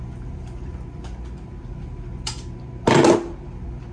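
A wrench and a brass fitting being worked off a plastic water filter cartridge: a few faint metal ticks, then one loud metallic clank with a short ring about three seconds in.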